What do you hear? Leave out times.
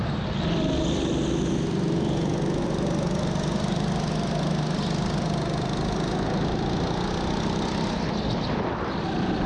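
Go-kart engine running hard, heard from on board the kart, its pitch rising and falling through the run.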